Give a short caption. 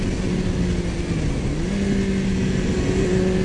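Motorcycle engine under way, with wind noise.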